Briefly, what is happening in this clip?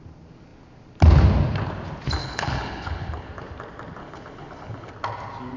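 Table tennis rally.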